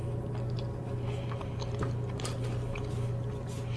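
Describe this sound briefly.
Close-miked chewing of fast food with the mouth closed: small clicks and soft crunches.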